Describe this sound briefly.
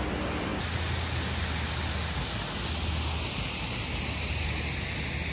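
Steady hiss of water falling down a garden fountain's cascade wall.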